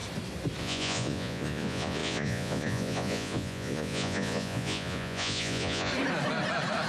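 Kitchen clatter: a run of small clicks and clinks, as of an egg, bowl and utensils being handled, growing busier about five seconds in.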